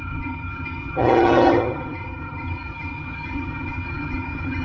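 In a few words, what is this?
train horn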